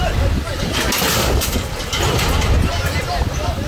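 A steel truck cage section shifting as it is lifted, with two short scraping, rattling noises about one and two seconds in, over a low steady rumble.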